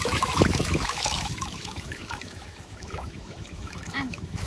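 Shallow canal water trickling and lightly splashing as it is stirred by hand. There are a few small knocks in the first second, and the sound grows quieter after that.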